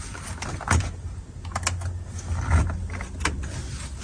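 Scattered clicks and taps from keystrokes on a Chromebook laptop's keyboard, with one sharper click about a second in.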